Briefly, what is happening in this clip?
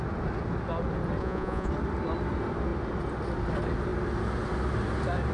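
Steady road and engine rumble heard from inside a moving vehicle.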